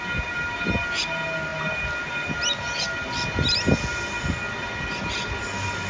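Electric H-set (Oscar) suburban train approaching along the track, a low rumble that grows heavier in the last second or so as it draws near.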